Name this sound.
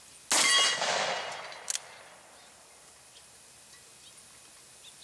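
revolver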